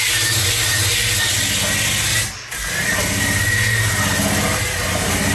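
Variable-speed polisher fitted with sandpaper sanding wooden boards: a steady motor whine with the hissing rub of the paper on the wood, cutting out briefly about halfway through.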